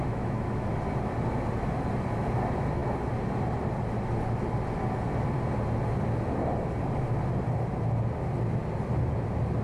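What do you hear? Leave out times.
Meitetsu electric train running, heard from inside the carriage: a steady rumble of wheels on rail and running gear.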